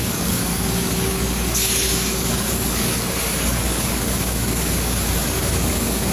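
Automatic car wash tunnel equipment running: a steady spraying hiss over a low machine hum. A sudden louder burst of high hissing starts about one and a half seconds in, and another comes near the end.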